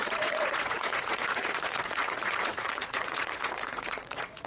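Audience applauding, many hands clapping at once, dense at first and thinning out to a few claps near the end.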